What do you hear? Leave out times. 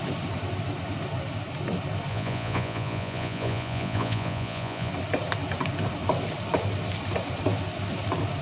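Oil sizzling steadily in a pot as chopped onion is fried, with a wooden spatula stirring and scraping through it and scattered light clicks and pops.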